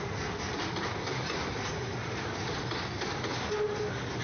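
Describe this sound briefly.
Freight train flatcars loaded with steel slabs rolling past, their steel wheels clattering steadily over the rail joints.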